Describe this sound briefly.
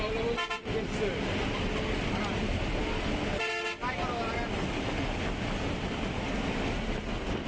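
Bus engine and road noise heard from inside the cabin of a fast-moving coach, with vehicle horns honking.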